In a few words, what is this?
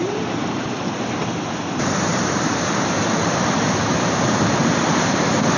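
vehicle interior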